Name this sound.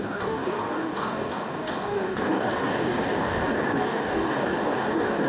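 city ambience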